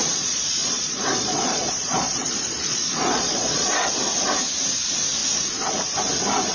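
Airbrush spraying paint: a steady, high hiss of air that cuts off right at the end.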